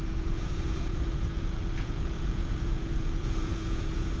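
Steady running noise inside a Class 170 Turbostar diesel multiple unit at speed: an even low rumble from the train and track, with a steady hum under it.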